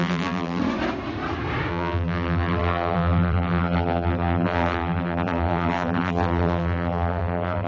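An aircraft flying past overhead: loud, steady engine noise, with sweeping tones that fall and rise again as it passes just at the start.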